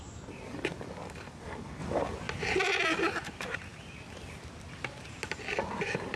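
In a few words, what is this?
bleating animal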